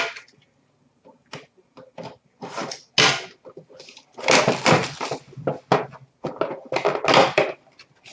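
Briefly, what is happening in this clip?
Cardboard puck boxes being handled and opened: irregular rustling, scraping and tapping of the cardboard and its flaps, with boxes set down on a glass countertop.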